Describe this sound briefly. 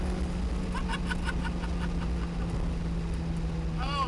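Turbocharged 1.8-litre inline-four of a 1995 Mazda Miata heard from inside the cabin on the road.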